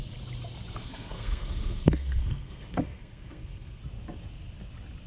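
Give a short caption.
Kayak paddling: the paddle working the water and knocking lightly against the boat.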